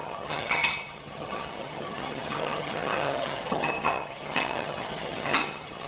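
Sharp metallic clanks and clinks at uneven intervals from the iron lever-and-screw gear of a traditional vertical wine press being worked by hand, with voices murmuring behind.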